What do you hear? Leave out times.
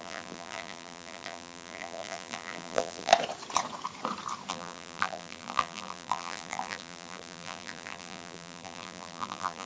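Bull terrier chewing raw food: irregular crunches and sharp bites, in uneven clusters.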